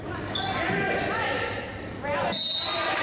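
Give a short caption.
Basketball being dribbled and bouncing on a gymnasium's hardwood floor during a game, with players and spectators calling out throughout.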